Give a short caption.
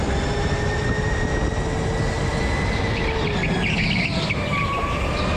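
Go-kart driven at speed on an indoor track, heard from the driver's seat: a whining motor note that rises and falls with speed, dipping through the corners, over steady tyre and road rumble.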